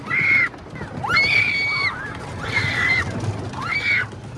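Riders screaming on a fast-moving carnival ride: four high-pitched screams, the longest held for nearly a second in the middle.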